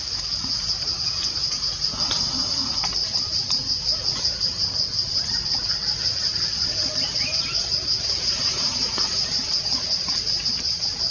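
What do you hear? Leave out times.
Insects calling in a steady, high, fast-pulsing drone.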